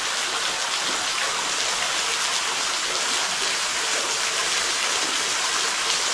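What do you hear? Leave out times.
A small waterfall spills in thin strands off a rock ledge and splashes onto wet rock below, making a steady, even hiss of falling water.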